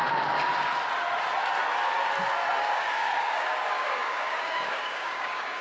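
Audience applauding, loudest at the start and slowly fading toward the end.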